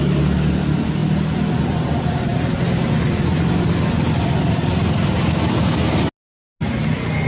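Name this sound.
engine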